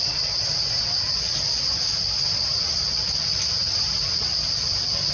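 Steady, unbroken high-pitched drone of a forest insect chorus, with a low rumble underneath.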